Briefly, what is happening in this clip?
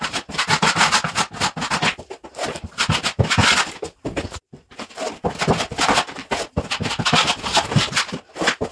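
A metal drywall knife scraping patching compound out of a plastic mud pan and spreading it over holes in drywall, in quick repeated strokes.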